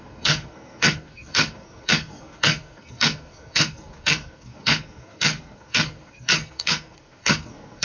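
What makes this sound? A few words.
hammer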